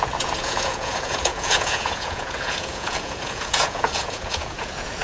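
Scattered knocks and scrapes of hand work, over a steady low rumble.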